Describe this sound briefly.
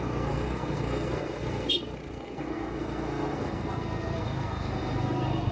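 Motor vehicle engine running steadily while travelling along a rough dirt road.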